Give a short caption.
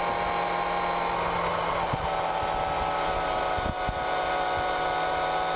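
Motorcycle engine running at road speed, heard from beside the rear wheel with wind buffeting and tyre noise.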